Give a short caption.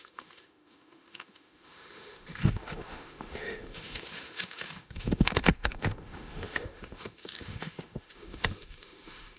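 Close handling noise on a dry, burnt forest floor: crackling of needles, twigs and charred debris with scattered small clicks as morel mushrooms are cut with pruning snips and picked.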